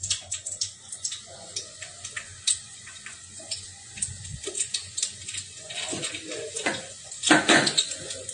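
Green chillies frying in hot oil, sizzling with many small crackles and pops, with a louder burst of spluttering near the end.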